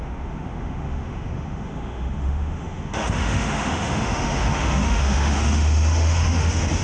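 A quieter low rumble, then an abrupt cut about three seconds in to louder city road traffic: cars driving past, loudest around five and a half seconds in.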